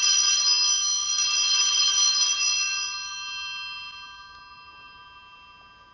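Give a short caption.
Altar bell rung at the elevation of the chalice, marking the consecration of the wine.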